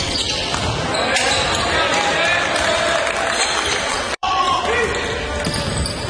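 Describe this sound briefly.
Basketball game sound in a gymnasium: a ball dribbled on the hardwood court amid voices, echoing in the hall.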